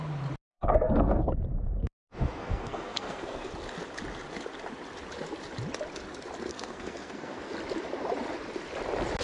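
Shallow stream water running and splashing over riffles, with a louder rush of splashing and wind on the microphone about half a second in.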